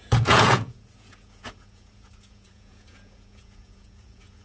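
A short noisy rustle, then faint small clicks and near-quiet as a gloved hand unscrews an ATV engine's oil drain plug with the fingers, just before the oil comes out.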